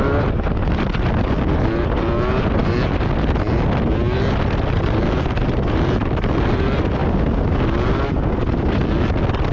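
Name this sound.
scooter engine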